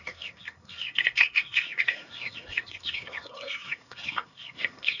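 Several chickens clucking and chirping together, a dense run of quick, high, falling calls.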